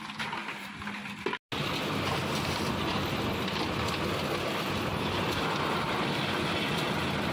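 Diesel engine of a concrete lift mixer running loud and steady with a low, even chugging, starting abruptly about one and a half seconds in after a quieter stretch of site clatter.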